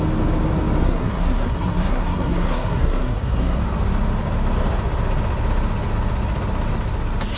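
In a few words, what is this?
truck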